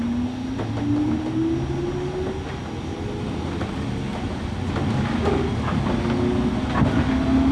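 MT55A traction motors of a JR Kyushu 103 series 1500 electric car whining under power, heard from inside the car, their pitch climbing as the train gathers speed, over a low running rumble with a few sharp rail knocks.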